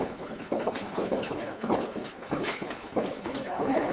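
Footsteps of several people walking on a hard corridor floor, with sharp shoe clicks about twice a second in an uneven rhythm, under indistinct conversation.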